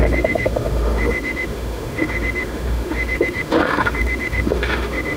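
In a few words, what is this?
car chime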